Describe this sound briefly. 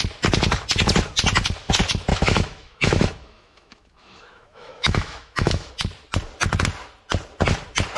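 Rifle fire in a trench battle.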